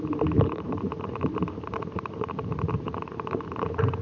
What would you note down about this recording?
Ice formation recorded a contact mic with a drill bit attachment.